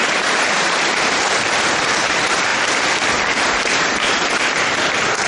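Audience applauding steadily: a dense, even clapping.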